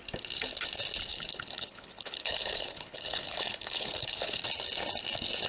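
Foil booster-pack wrapper crinkling and tearing as it is opened by hand, with denser crackling from about two and a half seconds in.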